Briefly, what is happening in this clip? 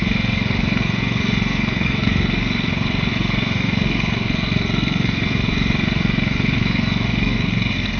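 A 1956 Moto Guzzi Falcone's 500 cc horizontal single-cylinder engine runs steadily while the motorcycle is ridden along.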